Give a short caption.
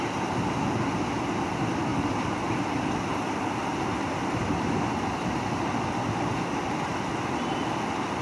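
Steady rain falling, an even hiss that holds unbroken throughout.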